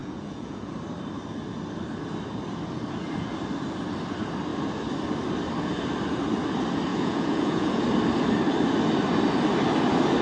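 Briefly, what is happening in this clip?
Bombardier R142 subway train on the local track.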